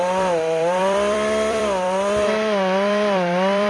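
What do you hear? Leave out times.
Two-stroke brush cutter engine running fast and driving a drill bit through its flexible shaft into an oak log. The engine's pitch dips and recovers again and again as the bit bores hole after hole.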